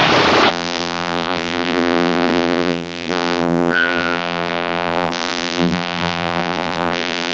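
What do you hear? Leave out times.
Heavy automatic gunfire: near-continuous bursts of machine-gun fire with a few brief lulls.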